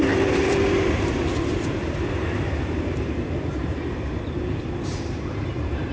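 Steady low background rumble with a faint hum that fades out over the first few seconds, and a single sharp click just after the start.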